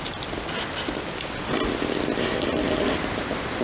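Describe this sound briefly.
Craft knife blade cutting through thin obeche wood sheet.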